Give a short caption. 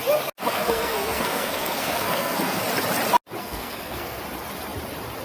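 Muddy flash-flood water rushing down a rocky wadi channel, a steady rush of water. The sound changes character a few times at edit cuts.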